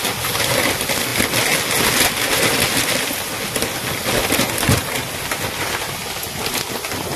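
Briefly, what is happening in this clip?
Water at a rolling boil in a black iron kadai over a wood fire.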